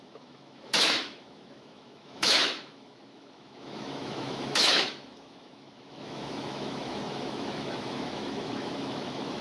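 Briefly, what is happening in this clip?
Five .22 LR rifle shots from a Thompson/Center TCR22 semi-automatic, each a sharp crack.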